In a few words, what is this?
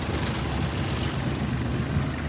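boat engine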